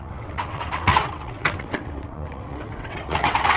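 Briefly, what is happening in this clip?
A man breathing hard in a slow, even rhythm.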